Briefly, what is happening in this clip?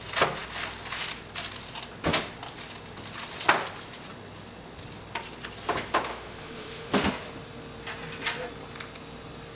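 Scattered light knocks and clinks of small ceramic dishes being handled and set down on a wooden board and a serving plate, about ten in all, over a faint steady hum.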